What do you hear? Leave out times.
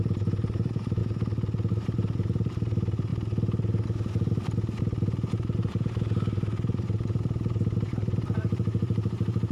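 Suzuki Satria FU's single-cylinder four-stroke engine running steadily while its bolt-type replacement cam chain tensioner is adjusted by hand. The adjustment is meant to cure a rough clattering ('klotok-klotok') around the cylinder head, caused by the broken original cam chain tensioner.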